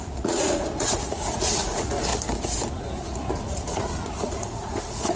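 Cardboard shipping case being torn open and rummaged through by hand: a loud rip of cardboard about half a second in, crackling and rustling of the flaps, then a few sharp clicks as things inside are handled.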